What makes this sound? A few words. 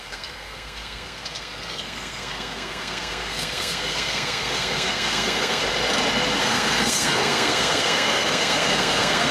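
train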